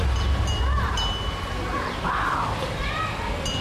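Small metal temple bells struck a few times, each strike leaving a clear high ringing tone that hangs on before fading.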